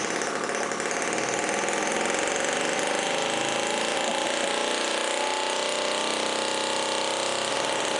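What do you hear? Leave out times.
Miniature single-cylinder four-stroke spark-ignition model gasoline engine, spun up by an electric drill on its flywheel, running steadily at high speed on its own.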